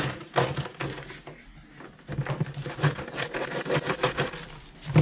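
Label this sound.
ratchet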